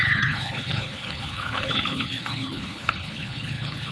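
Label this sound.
crow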